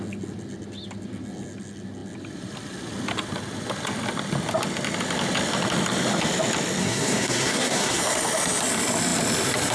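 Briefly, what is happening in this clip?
OO gauge model diesel locomotives and coaches running on track.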